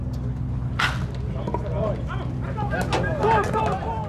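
A wooden baseball bat striking a pitched ball with a single sharp crack about a second in, the ball put in play, followed by players' voices calling out.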